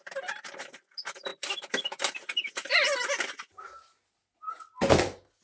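A cardboard shipping box being opened by hand: a run of crackles and scrapes from the flaps, tape and packing, with a few short squeaky notes. A single loud thump comes about five seconds in.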